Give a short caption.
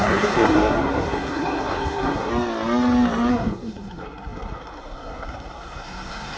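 OS GT33 single-cylinder two-stroke petrol engine of a large radio-controlled Extra 330 aerobatic model plane, running hard on takeoff and through aerobatics.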